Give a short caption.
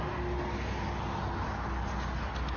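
Car engines and tyre noise on a freeway, a heavy steady rumble.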